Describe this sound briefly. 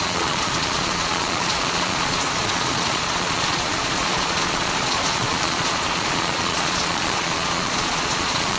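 Heavy tropical rain falling steadily on a wet paved street, an even, unbroken hiss of rain.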